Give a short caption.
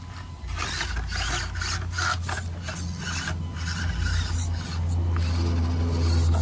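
Axial SCX24 micro RC crawler's stock brushed motor and plastic gear train whirring and grinding as it crawls over rocks.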